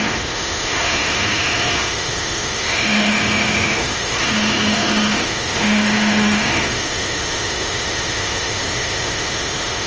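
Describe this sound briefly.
Homemade 2x72 belt grinder, its 1.5 hp motor on a KBAC-27D variable-frequency drive, running the belt unloaded at full speed.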